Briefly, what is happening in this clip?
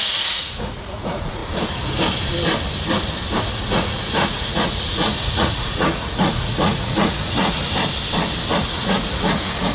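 Steam locomotive 3801, a NSW C38 class Pacific, pulling away under load: a steady hiss of steam, with exhaust chuffs that quicken as the train gathers speed.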